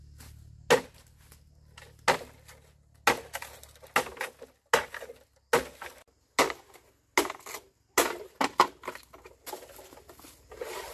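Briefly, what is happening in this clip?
Machete chopping a dry bamboo pole for firewood.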